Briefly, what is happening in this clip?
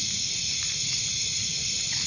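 Steady chorus of night insects such as crickets, a high continuous trilling.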